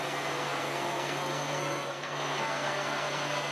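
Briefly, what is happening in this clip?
Fire truck engines running at a steady, loud drone.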